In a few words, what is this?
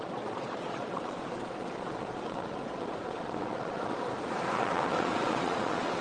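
ocean waves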